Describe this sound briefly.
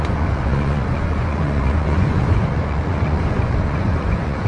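A car driving along a city street: a steady low rumble of engine and road noise.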